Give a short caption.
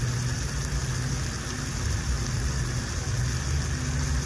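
Meat sizzling inside a small electric contact grill, a steady hiss, over a low steady hum from the portable power station's cooling fan.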